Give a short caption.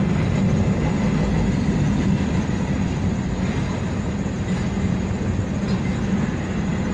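Freight train of tank cars, boxcars and covered hoppers rolling past: a steady rumble of wheels on rail, with occasional clicks.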